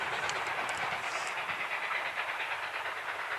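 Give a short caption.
Distant narrow-gauge steam locomotive working a long train.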